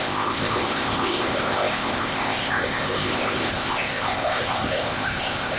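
Steady rush of aquarium aeration, air bubbles streaming up through the water, with a low steady hum underneath.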